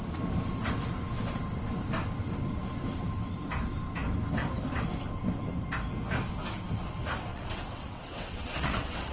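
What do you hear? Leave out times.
Keio Line electric train running, heard from the cab: a steady low rumble with wheels clicking over rail joints, growing quieter as it slows.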